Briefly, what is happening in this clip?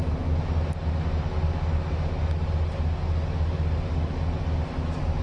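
Scania N230UD double-decker bus's five-cylinder diesel engine and road noise heard from inside the passenger saloon while the bus runs along the road: a steady low drone.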